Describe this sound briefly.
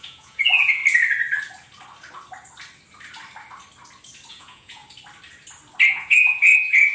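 Yellow-vented bulbul (trucukan) singing.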